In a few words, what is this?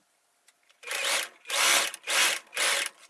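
sewing machine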